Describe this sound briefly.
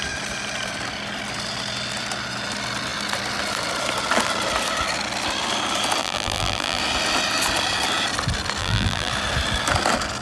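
Remote-control toy semi truck's small electric drive motor whining as it drives, the pitch rising and falling as it speeds up and slows.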